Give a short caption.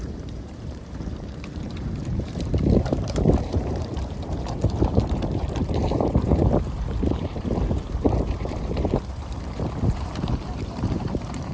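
Wind buffeting the microphone: an uneven, low noise that swells and falls, broken by a few sharp knocks.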